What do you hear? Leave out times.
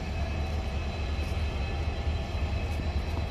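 A WAG-9HC electric locomotive standing with its auxiliaries running.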